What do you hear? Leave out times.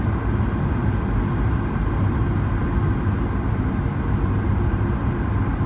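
Cabin noise of a Boeing 737-900ER on approach, heard from a window seat beside the wing: its CFM56-7B engines and the airflow make a steady, deep drone.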